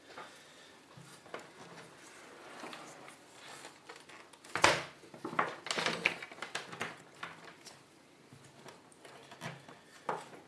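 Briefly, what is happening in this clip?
Knocks and clatter of an opened flat-screen TV's plastic case being handled and turned round on a wooden table.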